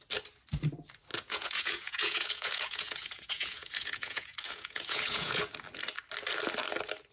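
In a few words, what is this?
card pack wrapper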